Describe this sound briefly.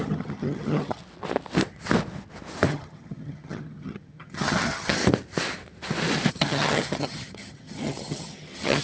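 Irregular crackling, rubbing and knocking of a phone microphone being handled and moved about.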